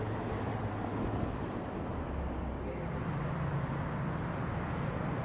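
Distant Class 70 diesel freight locomotive, a GE PowerHaul V16, approaching with its engine giving a steady low drone over a general railway background rumble; the low drone sets in about three seconds in.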